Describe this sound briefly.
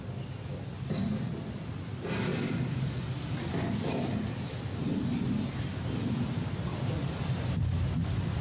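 Indistinct murmuring of voices over a steady low rumble.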